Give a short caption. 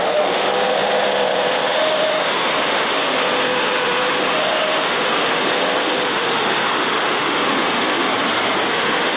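O gauge electric model train running on its track layout: a steady whirring rumble of motor and wheels, with a few faint steady tones over it.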